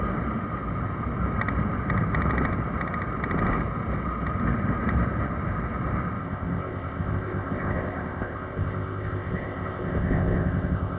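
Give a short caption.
Honda motorcycle engine running steadily while riding along a city street, mixed with wind and road noise, with no clear gear changes or sharp revving.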